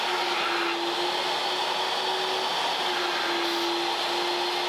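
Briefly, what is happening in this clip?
Vacuum cleaner running steadily.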